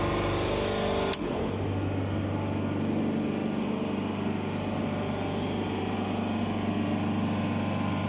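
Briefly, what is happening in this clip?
Compressor of a York Millennium unit running with a steady mechanical hum.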